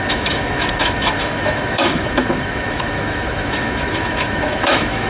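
Sharp metal clinks and ticks of a hand wrench working a bolt on a motorcycle's generator bracket, two loud clinks about two seconds in and near the end, with fainter ticks between.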